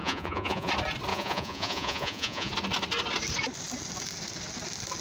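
Stick arc welding a pipe fitting onto the top of a steel water-heater tank: irregular crackling and sputtering for about four seconds, then a quieter, steady hiss.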